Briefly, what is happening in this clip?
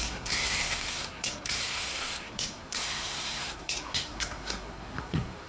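Screwdriver backing out the backplate screws of a graphics card, a run of irregular clicks and small metal knocks as the screws and plate come loose.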